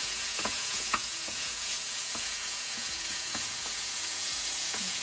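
Minced beef sizzling in hot oil in a pan, with a steady frying hiss. It is stirred with a wooden spatula that clicks and scrapes against the pan now and then.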